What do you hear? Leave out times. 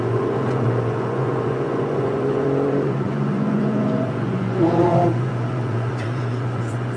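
Ford Fiesta ST's turbocharged 1.6-litre four-cylinder heard from inside the cabin, pulling hard on track.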